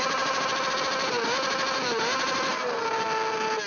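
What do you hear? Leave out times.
Sport motorcycle engine idling.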